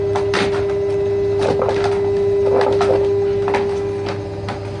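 Red plastic Honda CD70 side cover clicking and creaking as it flexes under a man's full weight without breaking, then knocking as it is lifted and handled: a string of short sharp clicks over a steady hum.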